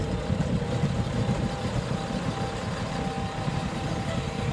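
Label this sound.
crossing bell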